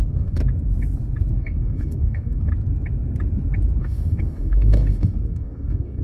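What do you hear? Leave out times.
Inside a car driving slowly along a town street: a steady low rumble of engine and tyres.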